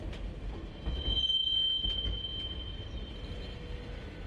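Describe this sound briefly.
Union Pacific passenger train rolling by: a steady low rumble of wheels on rail.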